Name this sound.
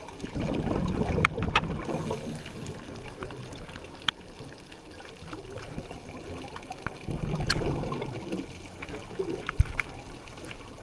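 scuba bubbles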